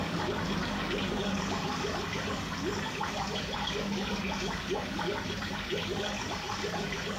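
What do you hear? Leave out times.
Aquarium water trickling and bubbling faintly and steadily, a continuous fine patter of small splashes.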